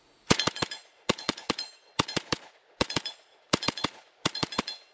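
M1A1 Thompson submachine gun in .45 ACP fired in six short bursts of three or four rapid shots each, the first about half a second in.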